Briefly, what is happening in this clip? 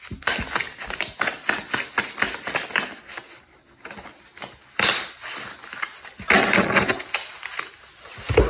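A deck of tarot cards being shuffled by hand: quick runs of soft clicks and flicks in bursts, with short pauses between them.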